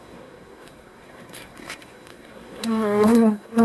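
Honeybees buzzing at an open hive: a faint steady hum, then near the end a bee buzzing loudly close by in two passes, its pitch wavering as it moves.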